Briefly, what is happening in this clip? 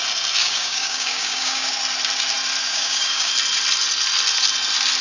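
Motorised Christmas village ornament running: its small electric motor and gears whir and rattle steadily as the toy train circles the track, with a faint low tone coming and going.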